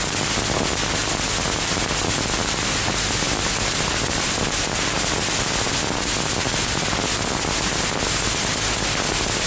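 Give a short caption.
Steady, even hiss with faint crackles, like static on an old film soundtrack.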